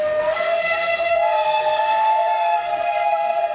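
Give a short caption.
Several steam locomotive whistles blowing together in long, overlapping blasts that form a shifting chord, as a farewell salute.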